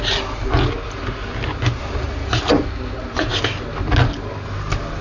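A knife cutting magpie goose meat on a cutting board: irregular knocks of the blade striking the board, the loudest about two and a half seconds in, over a steady low hum.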